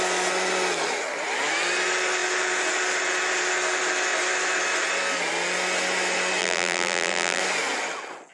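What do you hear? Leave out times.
Stihl battery chainsaw running at full speed with a steady whine, trimming a small mushroom carving. The trigger is let off and squeezed again several times.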